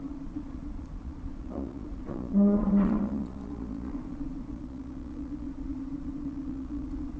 Soundscapes > Urban
AMBTown Road by the water with few cars, distant ferry late in the evening, Karlskrona, Sweden
Recorded 15:27 09/11/25 It’s a dark November evening on the quiet side of Bryggarberget. You can hear the water lapping and individual leaves moving. In the beginning the ferry arrives across the water, letting off cars. Cars pass by on the road from time to time, and one bike. A heron flies past at #5:59. Zoom H5 recorder, track length cut otherwise unedited.